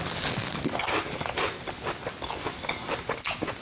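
Close-miked biting and chewing of a slice of pepperoni and cheese pizza: a string of short crunches and wet mouth clicks, sharpest about a second in and again about three and a half seconds in.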